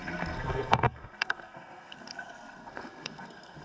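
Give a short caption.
Scuba diver breathing through a regulator underwater: three long, loud bubbling exhalations, each ending in a short high hiss, with a quieter underwater hiss between them.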